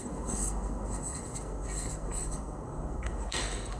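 Felt-tip marker drawing on paper: a run of faint, short scratching strokes, followed by one sharp click near the end.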